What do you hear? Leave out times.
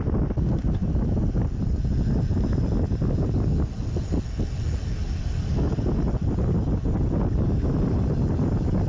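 Wind buffeting the camera's microphone while a road bike rolls along at speed, with rumble from the tyres on the road.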